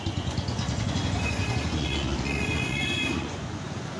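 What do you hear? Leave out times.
Motorcycle engine running close by with a fast low pulse, over general street traffic noise.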